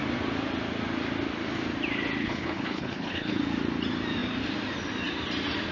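Steady outdoor background noise with a low hum, and one faint short high call, falling then held, about one and a half seconds in.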